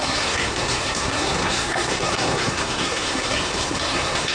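Steady rain falling, a constant hiss with scattered sharper drop ticks, one louder tick about two seconds in.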